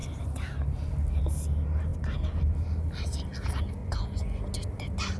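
Whispering, with short hissy bursts scattered through, over the steady low rumble of a moving car's cabin.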